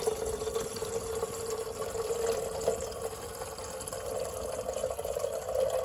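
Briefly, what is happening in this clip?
A few light clicks and knocks as small wood chips are dropped into a folding stainless steel wood stove.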